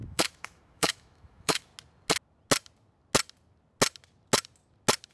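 KWA M93R gas blowback airsoft pistol fired about a dozen times in steady succession, a sharp crack roughly every half second to second, starting about half a second in.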